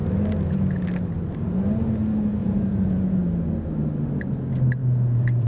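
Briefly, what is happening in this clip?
Opel Corsa OPC's turbocharged 1.6-litre four-cylinder engine heard from inside the cabin on a track lap.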